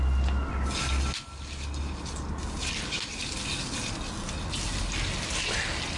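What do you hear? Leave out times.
Bacon sizzling in a hot frying pan on a wood-burning stove.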